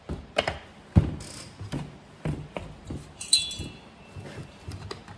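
Workbench handling of a chainsaw cylinder and a plastic oil bottle: a series of knocks and clicks as parts are picked up and set down, the loudest a little over a second in, with a short ringing clink about three and a half seconds in.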